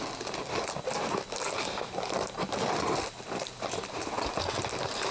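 Paper packing material being handled and pulled apart: irregular rustling, crinkling and crackling.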